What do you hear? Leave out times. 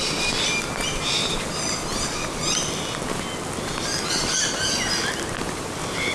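Several birds chirping and trilling over one another in eucalypt bushland, with the walker's footsteps on a dirt track.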